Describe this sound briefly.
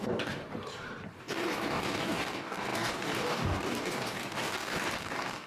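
Plastic wrapping crinkling and rustling as a bagged, padded chair piece is lifted out of a cardboard box.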